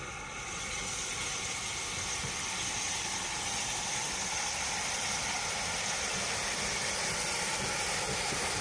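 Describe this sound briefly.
Steam locomotive No. 13268, an LMS Stanier Mogul 2-6-0, arriving.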